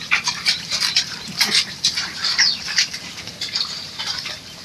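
A run of short, high-pitched animal chirps and squeaks, several a second.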